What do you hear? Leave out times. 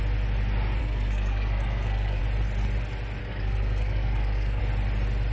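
Steady low hum with hiss, the background noise of a voice-over recording.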